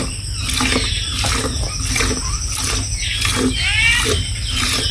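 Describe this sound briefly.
A cow being milked by hand.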